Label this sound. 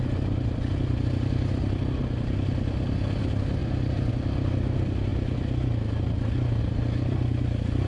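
motorcycle engine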